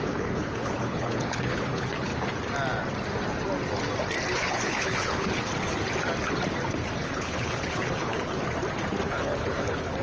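Calm sea water lapping gently against shoreline rocks, a steady low wash, with faint distant voices in the background.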